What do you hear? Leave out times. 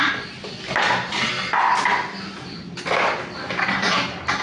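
Objects being handled and shifted about by hand: a string of irregular rustles, scrapes and knocks.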